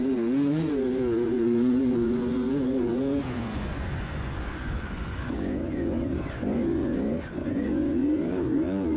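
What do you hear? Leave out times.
Beta enduro motorcycle engine being ridden hard on a dirt track, its pitch rising and falling constantly with throttle and gear changes.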